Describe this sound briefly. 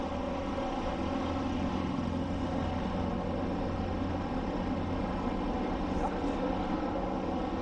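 Steady, unchanging drone of running machinery with a constant low pitch.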